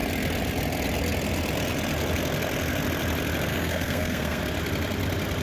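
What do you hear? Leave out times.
Antique outboard motor running steadily, driving a small aluminum boat along at cruising speed.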